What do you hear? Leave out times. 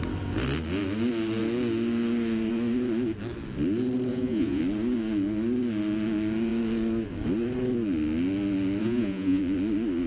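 Motocross bike engine heard from the rider's helmet, revving up and falling back again and again as the throttle is worked through the gears.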